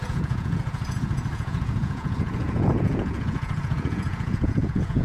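Small vehicle engine running at a steady speed with a rapid low pulsing beat.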